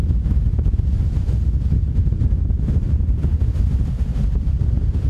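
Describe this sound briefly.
Wind buffeting the microphone on deck at sea.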